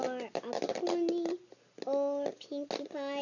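A young girl singing a wordless tune in short held notes that step up and down in pitch, with a few clicks from the plastic toy egg in her hands.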